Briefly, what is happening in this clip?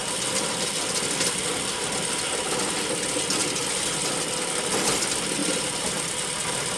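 Bale elevator running steadily: the continuous mechanical rattle and hum of its drive and chain conveyor, with occasional short knocks.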